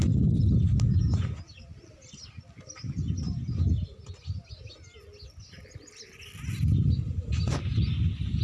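Birds chirping outdoors, heard over three bursts of low rumbling wind buffeting the phone's microphone: one at the start, one about two and a half seconds in, and a longer one near the end.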